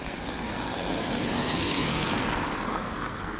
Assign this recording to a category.
Sound effects > Vehicles